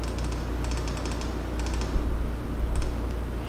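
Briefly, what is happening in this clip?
Quick clicks from computer input, a mouse and keyboard, coming in short clusters of several clicks each, over a steady low hum.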